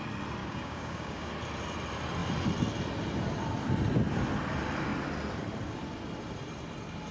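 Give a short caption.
Canal barge's diesel engine running steadily as the barge moves slowly through the lock gate.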